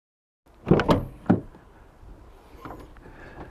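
Rear swing gate of a 2010 Jeep Liberty being handled: two sharp clunks about half a second apart roughly half a second in, then quieter handling noise with a small knock near the end.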